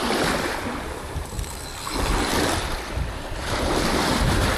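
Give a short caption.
Ocean surf breaking and washing on a beach.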